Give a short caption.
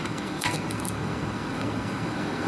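Kitchen knife slicing a raw carrot into rounds on a wooden cutting board: crisp chops as the blade cuts through and taps the board.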